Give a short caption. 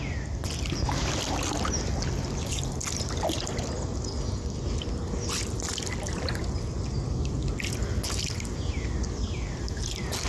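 Kayak paddle strokes: the blade dipping into and lifting out of the river, giving irregular splashes and trickling drips.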